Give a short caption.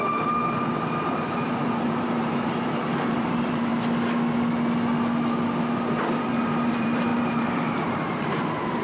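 Outdoor ambience with a distant siren wailing.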